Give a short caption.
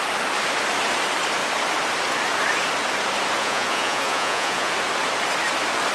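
Steady rush of running water.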